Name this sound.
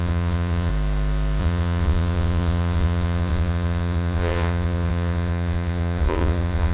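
mains hum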